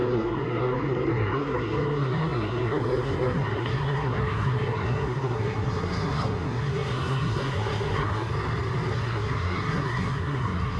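A pack of speedway saloon cars racing on a dirt track: many engines running together at full throttle, loud and steady throughout.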